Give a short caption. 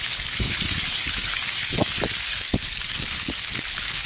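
Splash pad fountain jets spraying water onto wet pavement: a steady hiss, with a few faint taps mixed in.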